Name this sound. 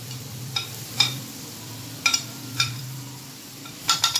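stirring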